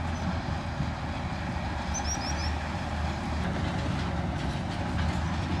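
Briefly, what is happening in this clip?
Komatsu crawler bulldozer at work: its diesel engine runs steadily under load, with clanking from the steel tracks and scattered knocks of rock.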